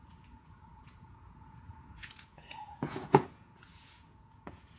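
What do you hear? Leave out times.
Scissors making a series of small snips through a thin plastic screen-protector film.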